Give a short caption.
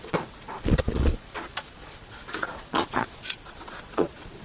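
Hand PEX crimping tool, pipe and brass fittings being handled and worked.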